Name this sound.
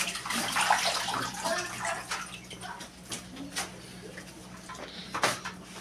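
water splashing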